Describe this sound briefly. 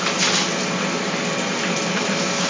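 Kitchen items being handled over a steady low hum: several sharp clicks and knocks.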